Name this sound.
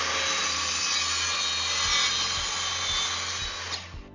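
circular saw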